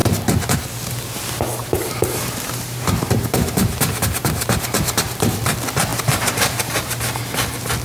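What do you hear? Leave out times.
Paintbrush held flat and dabbed against a stretched canvas on an easel to lay in grass.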